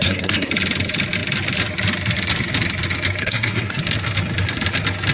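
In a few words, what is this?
boat engine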